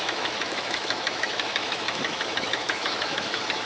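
Komatsu diesel engine of a 75-ton wooden rice boat running under way, a steady, rapid, even clatter.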